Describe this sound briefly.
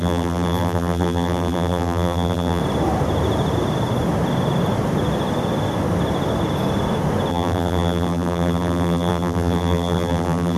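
A cricket chirping steadily.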